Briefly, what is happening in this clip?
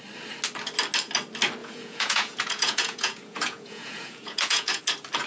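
Ridgid OO-R ratcheting hand pipe threader cutting threads on black iron pipe.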